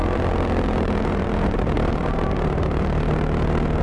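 Yamaha Mio Sporty scooter's single-cylinder four-stroke engine, stock with a 28mm Keihin carburettor, running steadily under way on the road.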